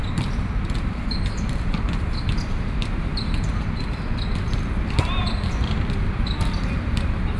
Sitting in the park, Traffic Sound, Playing basketball voice
Binaural recordings
Zoom H4n+ Soundman OKM II